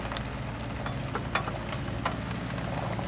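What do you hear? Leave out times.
Scattered metal clicks and taps of a pry bar working at an old, stuck water pump from above to break it loose, over a steady low hum.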